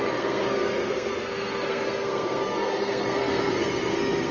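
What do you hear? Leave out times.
Kirby Heritage upright vacuum cleaner running steadily as it is pushed over a rug: a continuous motor whine over a rushing of air, with a deeper hum that comes and goes several times.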